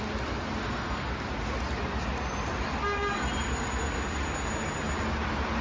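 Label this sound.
background noise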